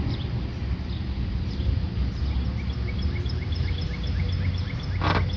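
Outdoor background: a steady low rumble with a regular series of faint high chirps from a small animal, about four a second. A short burst of noise comes near the end.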